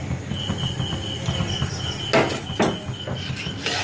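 A metal spatula stirring milk in an aluminium pan, knocking sharply against the pan twice a little past halfway. A faint, thin high trill sounds on and off in the background, mostly in the first half.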